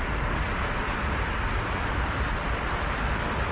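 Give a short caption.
Steady rushing outdoor noise with a low rumble.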